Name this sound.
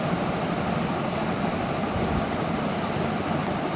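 recording hiss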